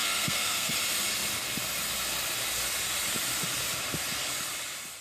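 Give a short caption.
Narrow-gauge steam locomotive standing in steam, giving off a steady hiss of escaping steam with a few faint ticks.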